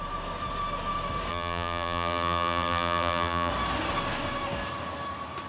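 A large machine running steadily, with a continuous high whine over a low rumble.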